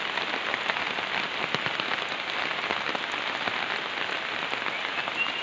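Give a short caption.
Steady rain: a dense, even hiss of countless falling drops.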